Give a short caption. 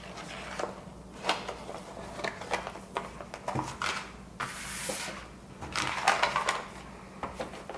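Vinyl LP and its plastic and paper sleeves being handled: rustling, soft taps and sliding sounds.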